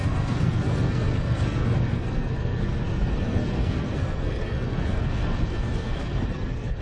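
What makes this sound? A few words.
freight train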